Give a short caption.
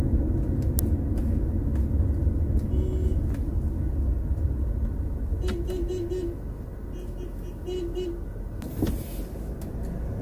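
Car driving on city roads.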